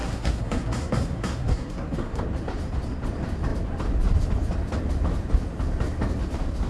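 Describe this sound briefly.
Cab of the GWR Collett 2251-class 0-6-0 goods steam locomotive no. 3205 on the move: a steady loud rattle and clatter of the footplate and wheels on the rail.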